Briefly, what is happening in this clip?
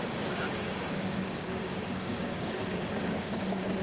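Freight train of CSX covered hopper cars rolling past, a loud steady rumble of steel wheels on rail.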